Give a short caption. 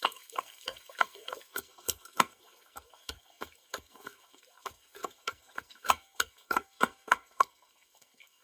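Machete chopping into a green bamboo tube.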